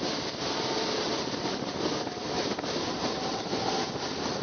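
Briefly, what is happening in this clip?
Train running along the track: a steady rumble and rush of noise.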